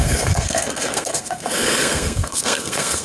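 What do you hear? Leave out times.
Hands handling and posing a Kotobukiya Mega Man X plastic model kit figure: scattered light clicks, rubs and scrapes of plastic parts and fingers, with a few soft low thumps.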